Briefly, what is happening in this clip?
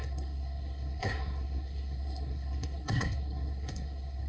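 Metal kitchen tongs clicking and tapping against a metal muffin tin as pulled pork is dropped into the cups.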